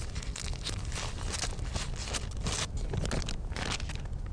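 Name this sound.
butcher paper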